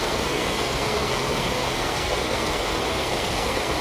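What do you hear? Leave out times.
Steady rushing and splashing of a small waterfall pouring into a lake.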